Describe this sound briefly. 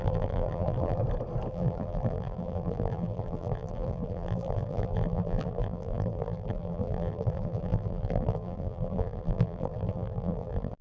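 Mountain bike ride over a rough gravel and dirt track heard through a body-mounted action camera: a loud, steady rush of wind and rumble with many small rattling clicks.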